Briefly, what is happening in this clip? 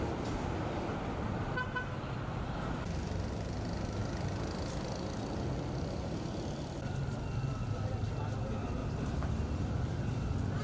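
Outdoor street ambience of passing traffic and indistinct crowd voices.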